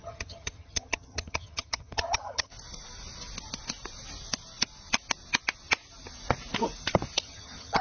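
Long-handled hoof knife paring a horse's hoof in quick strokes, each cut a sharp click, several a second.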